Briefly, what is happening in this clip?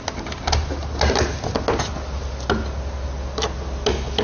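Phillips screwdriver driving screws through a porch light's base into thin aluminium trailer siding: light clicks and ticks at irregular intervals over a low steady hum.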